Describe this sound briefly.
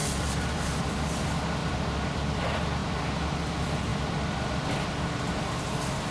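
JR Hokkaido KiHa 183 series 5200 diesel railcar running along the line, heard from just behind the driver's cab: a steady low diesel drone with the rumble of wheels on rail.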